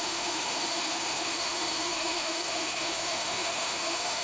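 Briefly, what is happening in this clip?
Horizontal band sawmill cutting lengthwise through a large log: a steady hiss of the band blade in the wood over the machine's running hum.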